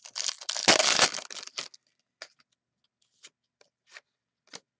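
Trading-card packaging rustling and crinkling for about two seconds, loudest about a second in, followed by a few light clicks and taps of cards being handled.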